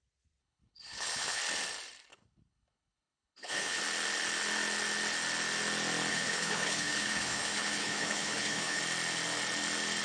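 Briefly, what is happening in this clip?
Cordless reciprocating saw running with its blade against a black pipe. A short burst comes first.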